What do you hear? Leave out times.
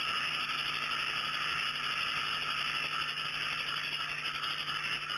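A dense night chorus of small frogs and crickets calling continuously, many trills overlapping into one steady, high-pitched din.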